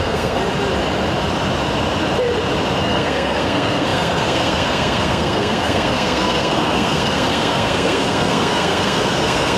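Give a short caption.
E7/W7-series Shinkansen train pulling out along a station platform, its cars running past with a steady, unbroken noise of wheels and motors.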